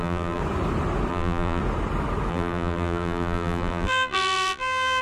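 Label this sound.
siren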